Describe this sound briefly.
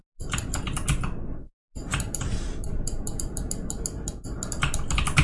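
Computer keyboard keys clicking in short bursts of typing, with dead-silent gaps between the bursts.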